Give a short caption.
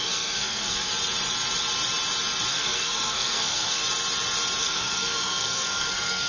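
Vertical band saw running steadily as it rips lengthwise through an akashi (earleaf acacia) log.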